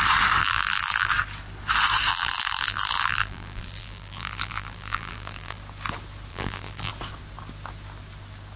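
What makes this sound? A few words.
handling noise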